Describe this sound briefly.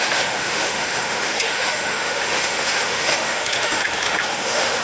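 A steady outdoor background hiss.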